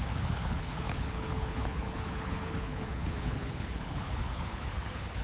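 Komatsu crawler bulldozer working at a distance: a steady low rumble, with a faint whine that comes and goes.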